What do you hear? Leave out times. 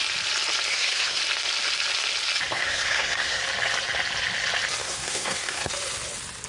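Pieces of rohu fish sizzling as they fry in hot mustard oil in a wok, with a few clicks of a metal spatula against the pan as the browned pieces are lifted out.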